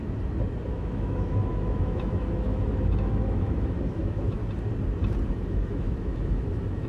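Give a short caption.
Van engine and road rumble heard from inside the rear compartment: a steady low rumble.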